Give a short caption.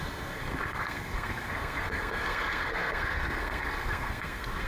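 Shallow sea water sloshing and lapping at the shore.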